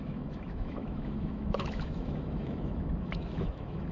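Water lapping and light splashing beside a plastic kayak as a hand dips in the water, with a sharp click a little under two seconds in and a fainter one later.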